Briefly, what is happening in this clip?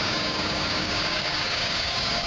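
Heavy diesel machinery running steadily: an asphalt paver and the dump truck it is pushing along as the truck feeds asphalt into its hopper.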